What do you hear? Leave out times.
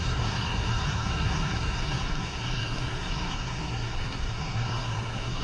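Polaris Sportsman ATV engine running steadily while riding a dirt trail, heard close up from the machine.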